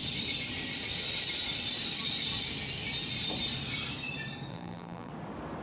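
A Tokaido Shinkansen train running through the station at speed, a steady high rushing hiss from the train. About four seconds in the sound drops away sharply to quiet platform background.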